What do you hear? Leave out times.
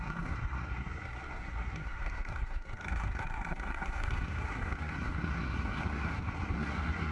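Go-kart's small engine running under race load, heard from on board the kart, its pitch dipping and rising a few times through the laps.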